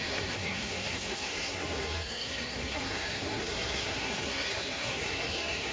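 Double-stack intermodal container train's well cars rolling past at close range: a steady, loud rumble and rattle of steel wheels on rail, with faint high wheel squeal coming and going.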